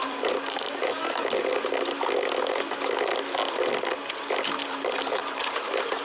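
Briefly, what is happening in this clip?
Typing on a computer keyboard: a quick, uneven run of key clicks, with a faint steady hum under the later part.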